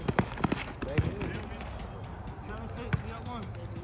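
A basketball bouncing on an outdoor asphalt court: a run of dribbles in the first second and a half, then a single bounce about three seconds in, with players' running footsteps and faint shouting voices.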